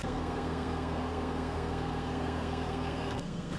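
A vehicle engine idling steadily, an even low hum with no change in speed, that cuts off shortly before the end.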